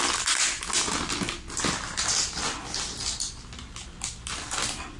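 Plastic bag crinkling and cardboard jigsaw puzzle pieces clicking and sliding on a tabletop as they are emptied out and spread by hand: a run of irregular small clicks and rustles.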